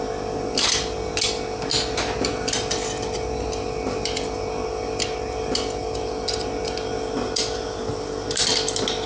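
Scattered sharp clicks and taps of a plastic snap-off utility knife knocking against a plastic jug and the soaked melon inside. A few come about a second to two and a half seconds in and a quick cluster near the end, over a steady hum.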